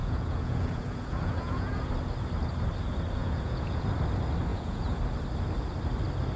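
Outdoor ambience: a steady low rumble, with a few faint bird chirps about one and a half seconds in.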